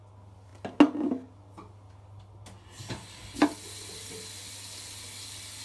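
A few knocks and clatters, the loudest about a second in. About three and a half seconds in, water starts running in a steady hiss and keeps up.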